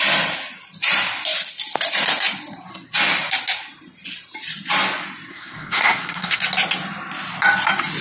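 Steel spoon scraping and clinking against a bowl and a glass jar while spooning food from the bowl into the jar, in short irregular strokes.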